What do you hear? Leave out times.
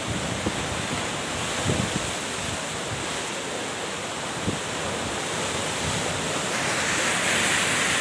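Rough sea: a steady rush of surf and breaking waves, with wind buffeting the microphone in short gusts now and then.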